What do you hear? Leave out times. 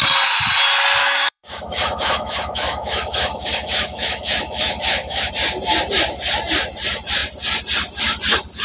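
Handheld electric trim router running at speed and cutting into a wooden block: a steady high whine over the rasp of the bit in the wood.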